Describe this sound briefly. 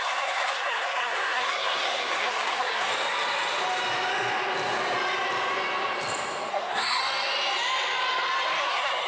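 A basketball bounces repeatedly on a hardwood court during live play, amid players' calls and the chatter of people courtside. It all echoes in a large sports hall.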